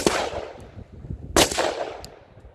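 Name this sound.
rifle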